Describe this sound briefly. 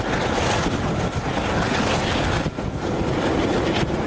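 Southerner passenger train running at speed, heard from an open carriage window: a steady rush of wheels on rail and wind.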